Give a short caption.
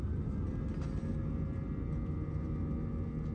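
Airbus A320-200 jet engines heard from the cabin over the wing, running with a steady whine over a low rumble as the aircraft rolls on the ground.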